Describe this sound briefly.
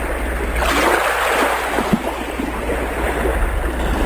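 Ocean surf: waves washing in and drawing back.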